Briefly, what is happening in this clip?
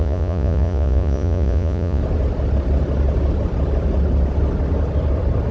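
Diesel engine of a DR2300-class railcar heard from on board, a steady low drone as the car runs along the museum track.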